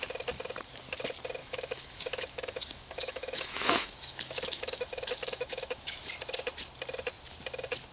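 Hoofbeats of a young American Paint Horse filly trotting: a steady, even patter of footfalls, with a single louder burst about three and a half seconds in.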